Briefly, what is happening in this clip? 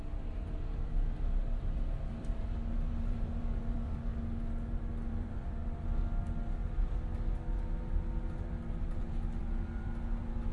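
Inside a JR 117-series electric train running at speed: a steady rumble of wheels on rails with the hum of the traction motors.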